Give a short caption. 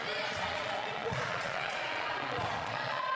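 A volleyball is struck and hits the hard gym floor amid players' voices in a large, echoing gym.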